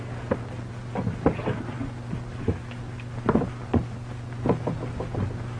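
Scattered, irregular knocks and thumps, about a dozen, over a steady low hum from an early sound-film soundtrack.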